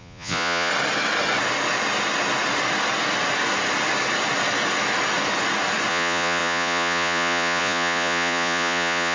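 Handheld gas torch burning with a steady hiss as it heats the W1 drill-rod checkering tool for hardening. The hiss starts abruptly about half a second in and cuts off near the end when the flame is shut off.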